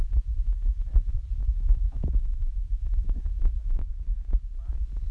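Strips of beef frying in oil in a pan, with irregular pops and crackles over a loud, steady low rumble.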